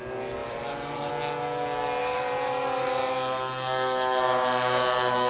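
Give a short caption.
Large-scale radio-control warbird's piston engine.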